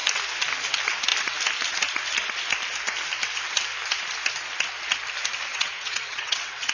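Concert audience applauding: a dense patter of many hands clapping, with sharper single claps close to the taping microphone. The sound has the dull top end of an audience-taped cassette.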